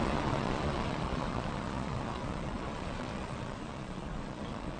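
Television static hiss with a low rumble beneath it. It starts abruptly and slowly fades.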